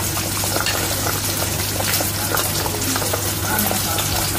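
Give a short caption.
Pot of fish soup simmering on a stovetop: a faint, steady bubbling hiss over a low steady hum.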